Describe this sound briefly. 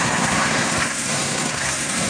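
Kawasaki VN900's V-twin engine running at idle.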